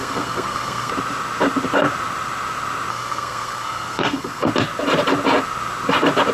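Metal drill-bit chuck of a Vevor drill bit sharpener being handled and fitted into the sharpener's port: a couple of clicks about two seconds in, three sharp knocks a little after halfway, then smaller clicks and rubbing, over a steady faint hum.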